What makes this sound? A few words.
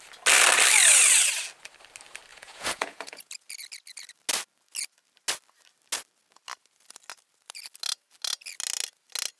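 power drill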